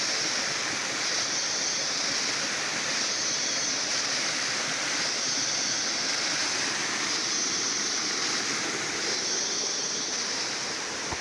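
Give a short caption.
Waterfall pouring steadily into a pool: a constant rushing of water.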